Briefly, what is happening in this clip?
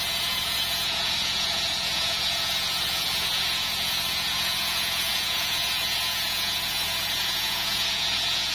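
Band sawmill running steadily with a low, even motor drone, its blade ripping lengthwise through a joar-wood (Senna siamea) beam with a continuous hiss.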